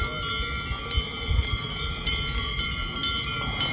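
Metallic chimes or bells ringing, several tones sounding at once and struck again now and then, over a few low rumbles.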